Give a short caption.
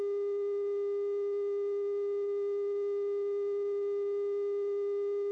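A steady 420 Hz test tone, the station's line-up tone that accompanies color bars after sign-off, held unbroken at one pitch with faint overtones above it.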